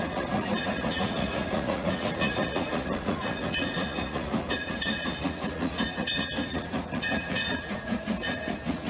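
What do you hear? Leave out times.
Narrow-gauge steam locomotive at the station.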